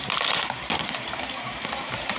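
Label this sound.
packaging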